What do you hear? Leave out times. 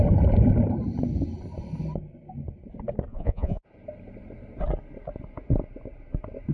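Scuba regulator exhaust heard underwater: two long gushes of exhaled bubbles.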